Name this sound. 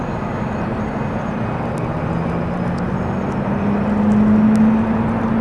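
aircraft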